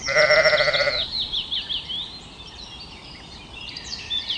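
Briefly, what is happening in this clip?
Bleating livestock.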